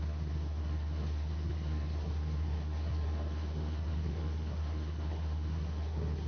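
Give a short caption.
Tohatsu 20 hp four-stroke outboard, a two-cylinder, running steadily with the boat under way at speed: a constant low drone over the rush of water from the wake.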